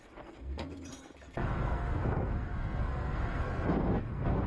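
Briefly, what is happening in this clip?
Gravel bike speeding downhill: its wide 650b Maxxis tyres rattle over a rocky dirt trail while wind rushes over the microphone.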